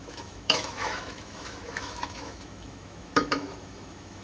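Wooden spatula stirring mango pieces in sugar syrup in a non-stick pan: a knock and short scrape against the pan about a second in, and two quick knocks a little past the middle.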